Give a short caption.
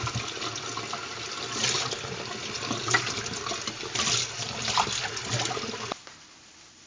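Kitchen tap running into a stainless steel bowl of napa cabbage leaves and enoki mushrooms in the sink, water splashing over the vegetables as they are rinsed.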